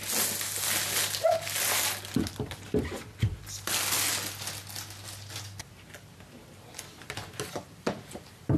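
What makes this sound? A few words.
plastic wrap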